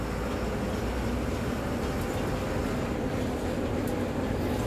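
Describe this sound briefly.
Inside a GSRTC bus cab: the diesel engine running and the bus rolling along a rough road, its body and fittings rattling.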